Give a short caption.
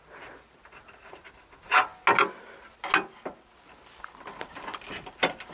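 Small plastic clicks, knocks and rattles of a wiring-harness plug and its retaining pins being squeezed and worked loose by hand.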